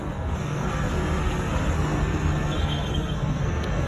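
Steady low background rumble with no distinct splashes.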